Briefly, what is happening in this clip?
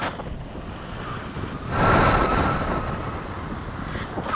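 Wind from paraglider flight buffeting the camera microphone: a steady rushing noise.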